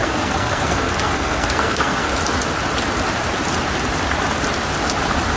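Steady rain falling on a street and pavement, with scattered sharp ticks of single drops.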